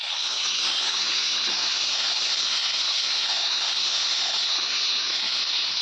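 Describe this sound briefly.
Spice paste (masala) frying in oil in a kadai, with a spatula tapping and scraping against the pan.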